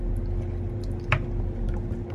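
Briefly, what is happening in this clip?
Wooden spoon scraping and scooping kimchi fried rice with fried eggs in a non-stick frying pan, working the crisped rice off the bottom.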